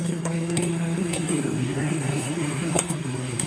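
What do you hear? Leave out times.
Water at a rolling boil in a pot, bubbling with small pops, while an egg is lowered into it on a ladle.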